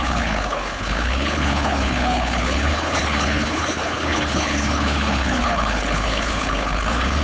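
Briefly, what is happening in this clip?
Massey Ferguson 285 tractor's four-cylinder diesel engine labouring under load as it drags felled tree trunks.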